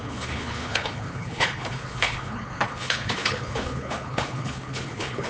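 Irregular sharp knocks and slaps of bread-making work, several a second, over the steady low hum of a rotating bread oven.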